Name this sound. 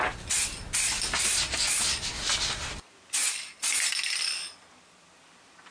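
spray can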